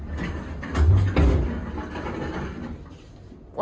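Schindler 300A elevator's center-opening car doors sliding along their tracks, with a low rumble and two knocks about a second in.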